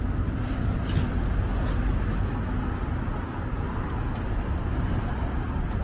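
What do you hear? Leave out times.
Steady low rumble of road traffic passing in city street ambience.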